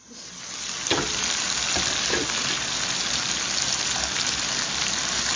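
Mutton pieces, tomatoes and spices frying in hot oil in a karahi: a steady sizzle that fades in over the first second. This is the bhuna stage, frying the meat in oil after its cooking water has dried off. A few light knocks from the spatula against the pan.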